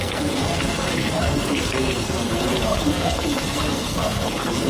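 Flour-dredged white snapper deep-frying in hot oil in a cast-iron skillet: a steady sizzle with scattered crackles and pops.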